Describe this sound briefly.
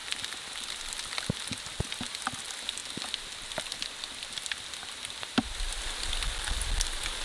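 Steady rain falling.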